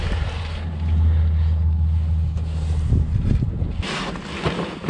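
A steady low hum. About three and a half seconds in there is a rustle, then a few sharp metallic clicks and knocks as a socket on a long extension is fitted onto the engine's coolant drain plug.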